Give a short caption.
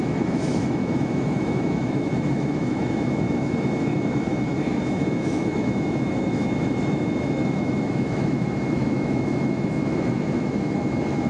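Steady cabin roar of an Airbus A320-232 in flight, heard from a window seat beside the engine: the IAE V2500 turbofan and the airflow make an even, unbroken rushing noise, with a thin steady high tone running over it.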